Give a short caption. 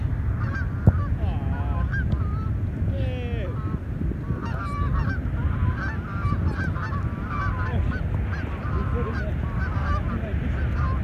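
A flock of geese flying over, honking in many short, overlapping calls, over a steady low rumble of wind on the microphone.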